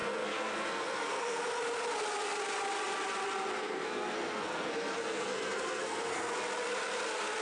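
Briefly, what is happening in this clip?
Superbike engines running on the circuit: a loud, steady drone whose pitch slowly rises and falls.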